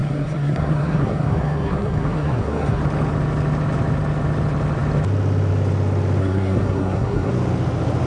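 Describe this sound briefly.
Rockwell Commander 114's six-cylinder piston engine and propeller running steadily, heard from inside the cabin. The drone's pitch jumps abruptly a few times.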